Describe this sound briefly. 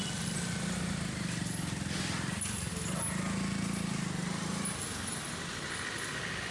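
An engine running steadily with people talking over it.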